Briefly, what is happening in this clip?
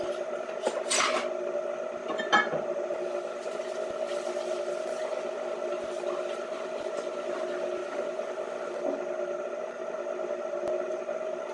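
Aucma 6.5-quart, 660 W tilt-head stand mixer running steadily, its motor humming as the beater works through thick fruit bread batter.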